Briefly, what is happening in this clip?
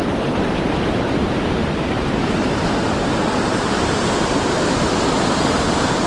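Ocean surf washing and breaking on the beach in a steady rush, with wind buffeting the microphone.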